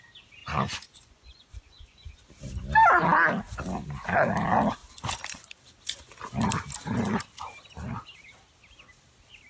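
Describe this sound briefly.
Two Anatolian shepherd dogs, a puppy and an adult, play-fighting.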